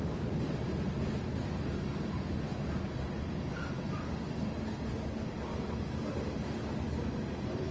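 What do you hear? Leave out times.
Covered hopper cars of a freight train rolling past at speed: a steady, unbroken rumble of steel wheels on the rails.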